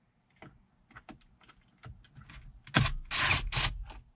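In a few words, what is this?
cordless drill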